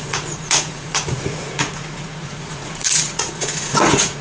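Scattered sharp clicks and light knocks of a small screwdriver and the plastic housing of a Samsung wireless charger being handled during reassembly, with a quick cluster about three seconds in and another about a second later.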